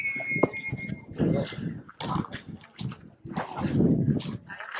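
Voices of people around at a busy outdoor site, with a thin, high whistle-like tone lasting about two seconds at the start and falling slightly in pitch.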